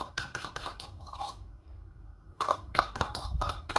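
A spoon scraping and tapping round the inside of a plastic bowl in quick strokes, emptying the last of the sauce. The strokes stop for about a second in the middle, then start again.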